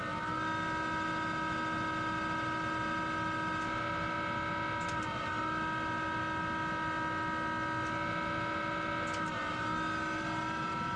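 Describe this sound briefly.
Monarch 10EE lathe's motor-generator drive running.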